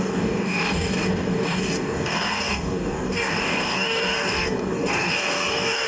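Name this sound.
file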